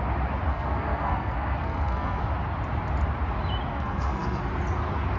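Steady rumble and hiss of motorway traffic running past the lake, with a faint bird chirp about three seconds in.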